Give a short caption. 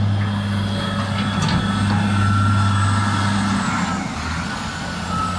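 Caterpillar 950H wheel loader's diesel engine running as it pushes snow, swelling and easing with the work, with a backup alarm beeping at times.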